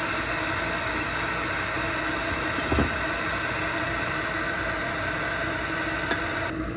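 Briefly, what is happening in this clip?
Electric kettle heating water.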